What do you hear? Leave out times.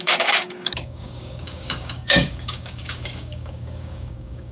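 Scattered sharp clicks and knocks of hand tools and metal parts as a Honda PCX 125 scooter's engine area is reassembled.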